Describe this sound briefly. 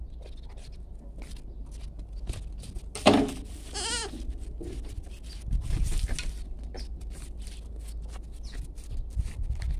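Goats bleating.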